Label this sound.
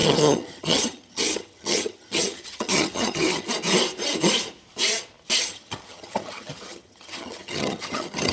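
hoof rasp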